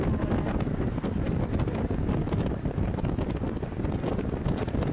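Wind buffeting the microphone of a camera filming from a moving vehicle: a steady, low rumble of rushing air, with the vehicle's road noise beneath it.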